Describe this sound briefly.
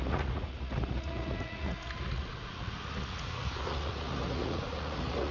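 Wind buffeting the microphone of a GoPro on a motorcycle riding through city traffic, over a steady low rumble of engines and tyres.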